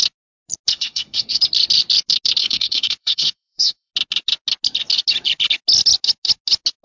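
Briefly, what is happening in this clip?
Small songbird singing.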